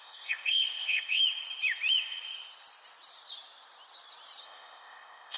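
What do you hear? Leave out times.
Several songbirds singing over a steady hiss.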